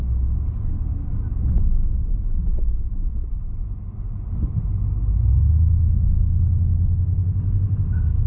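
Low, steady road and engine rumble heard inside a pickup truck's cabin while driving; it dips briefly a little before halfway, then grows heavier.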